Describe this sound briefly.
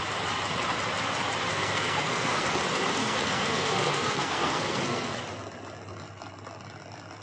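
OO gauge model trains running on the track: a steady rush of motor and wheel noise over a low hum.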